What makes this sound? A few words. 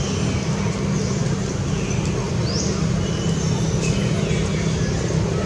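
engine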